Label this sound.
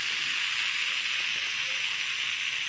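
beach ball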